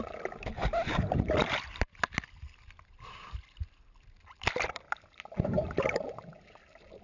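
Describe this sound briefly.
Water gurgling and sloshing around a freediver's action camera as it moves underwater and through the surface, with irregular swells and a few sharp knocks.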